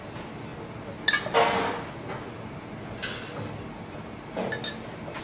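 Metal spoon clinking and scraping against a stainless-steel saucepan as food is scooped out: a sharp ringing clink about a second in followed by a short scrape, a softer scrape midway, and a couple more clinks near the end.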